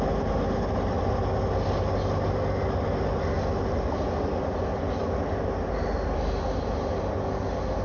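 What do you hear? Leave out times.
Diesel multiple unit running away along the track, its engine hum and the rumble of its wheels on the rails slowly fading as it recedes.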